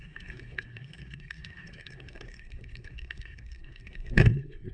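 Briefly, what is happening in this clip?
Underwater gurgling and water movement heard through an action camera's waterproof housing.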